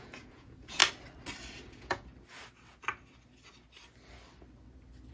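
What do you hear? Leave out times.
Light clicks and knocks of pine crate boards being handled and fitted together by hand, with faint rubbing of wood.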